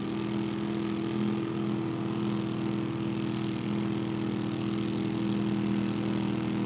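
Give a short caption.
Garden tractor engine running at steady high revs, getting steadily louder.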